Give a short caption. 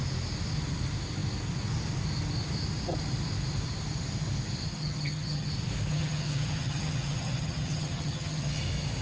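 Steady high-pitched insect chorus over a low continuous rumble.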